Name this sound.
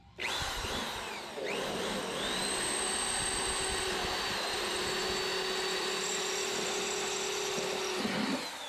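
electric drill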